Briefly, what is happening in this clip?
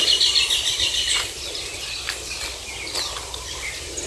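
Birds chirping and calling in scattered short high notes.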